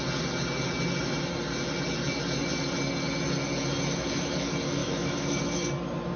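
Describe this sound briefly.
High-speed rotary grinder whining steadily as it cuts the ports of a Stihl 461 chainsaw cylinder.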